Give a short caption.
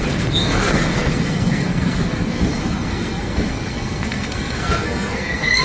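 Loaded car-carrier freight wagons rolling slowly past as the train pulls away from a stop.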